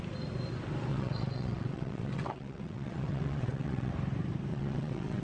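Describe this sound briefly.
A motor running steadily with a low hum.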